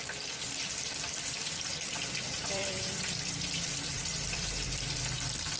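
Food frying in a pan, a steady crackling sizzle.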